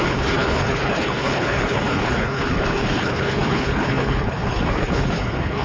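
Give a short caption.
Snowmobile running steadily at trail speed from the rider's seat: a constant engine drone with a faint whine, mixed with the rushing noise of the track and skis on packed snow.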